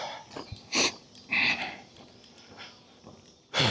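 A man's breathy, nasal sounds: a couple of sharp exhalations or sniffs, then a short voiced sound falling in pitch near the end.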